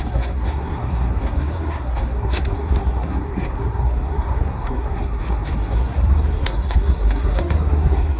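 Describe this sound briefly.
Prairie dogs nibbling and crunching watermelon rind: a rapid, irregular run of small crisp crunches over a steady low hum.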